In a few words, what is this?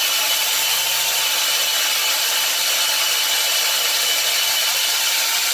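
cordless drill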